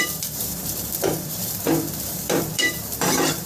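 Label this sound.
stirring pan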